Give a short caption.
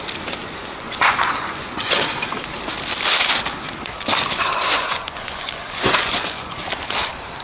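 Dry sticks and leaf litter rustling and crackling in scattered bursts, with a few sharp knocks, as whole cassava roots are laid across a small stick fire.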